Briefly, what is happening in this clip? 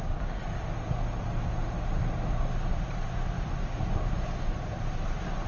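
Car driving at a steady pace: a low, steady rumble of engine and tyre noise.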